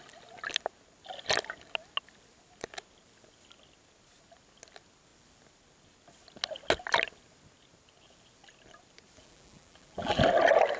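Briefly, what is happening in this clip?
Sea water sloshing and splashing around a camera held at the surface, in and out of the water, with scattered sharp clicks and bubbling.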